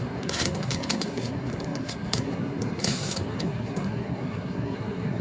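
Thin clear plastic sleeve rustling and crinkling as a paper savings-challenge booklet is worked out of it by hand. There are a few light clicks and rustles, then a longer rustle about three seconds in, over steady low background noise.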